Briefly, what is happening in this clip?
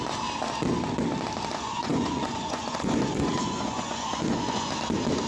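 Aerial fireworks going off.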